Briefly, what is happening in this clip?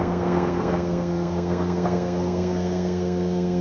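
A Mercury outboard motor pushing an inflatable boat, running steadily at cruising speed with water rushing under the hull.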